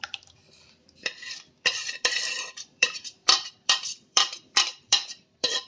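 Metal spoon scraping and knocking against a metal pot as cooked guava pulp is emptied into a cloth-lined strainer. It starts quietly, then from about a second in comes a run of sharp scrapes and clinks at about two a second.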